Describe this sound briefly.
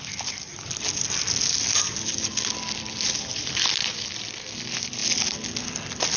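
Plastic wrapping on a comic book crinkling and crackling as hands turn and handle it, with a few sharp clicks.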